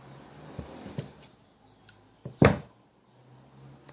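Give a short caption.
Handling noise from hand-stitching smocking on a cushion cover.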